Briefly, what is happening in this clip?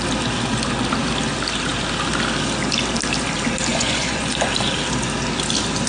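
Water trickling and splashing in a sink as a wet Yorkie puppy is rinsed off by hand, with a few small sharp splashes and drips.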